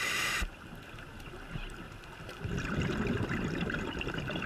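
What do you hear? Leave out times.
A scuba diver breathing through a regulator underwater.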